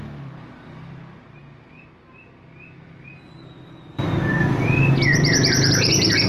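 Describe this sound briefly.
Male minivet (mantenan) singing.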